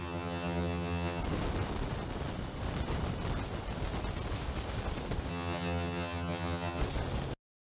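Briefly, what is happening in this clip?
Wind rush and engine noise of a motorcycle riding along, as picked up by a camera mounted on the bike, heaviest in the low rumble.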